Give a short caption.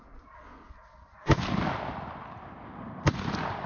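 Three shotgun shots.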